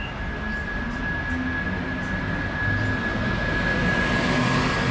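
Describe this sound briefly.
NMBS double-deck push-pull train, the M6 coaches led by their yellow-fronted cab car, running past close by. Wheels rumble on the rails with a steady high tone throughout.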